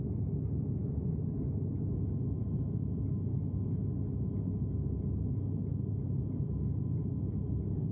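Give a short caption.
Turboprop airliner's engines and propellers droning, heard from inside the cabin: a steady, dense low rumble with a faint high whine held at an even pitch.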